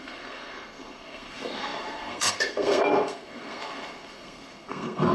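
Small ornaments clinking and knocking as they are handled and set on a wooden wall shelf: a quick cluster of clicks about two to two and a half seconds in, the loudest at the end, and one more knock about four and a half seconds in.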